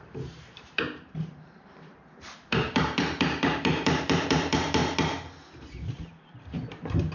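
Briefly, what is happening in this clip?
Claw hammer striking the handle of a screwdriver wedged between the boards of a wooden pallet, knocking the joints loose. A few knocks come first.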